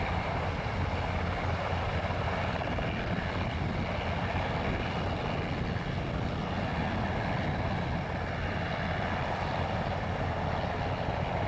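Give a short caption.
Eurocopter Cougar military helicopter hovering low and lifting away: its main rotor and twin turbine engines running steadily, loud and close.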